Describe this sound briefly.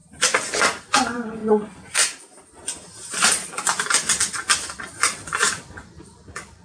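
Paper planner pages and sticker sheets being handled and pulled off their plastic binding discs.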